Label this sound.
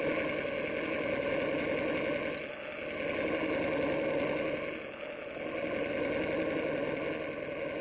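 underwater water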